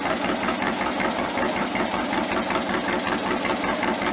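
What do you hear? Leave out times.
1951 John Deere G's two-cylinder gas engine idling, a steady, even beat of exhaust pulses.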